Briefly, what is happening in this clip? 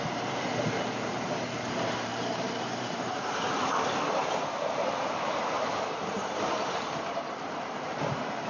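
Pre-war Lionel O-scale model trains running on three-rail tinplate track: a steady clatter of small metal wheels and electric motors.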